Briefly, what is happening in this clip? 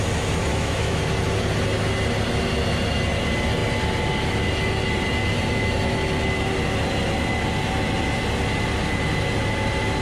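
Harvest machinery running steadily alongside a Case IH 8250 combine: a continuous low drone with a constant high whine over it.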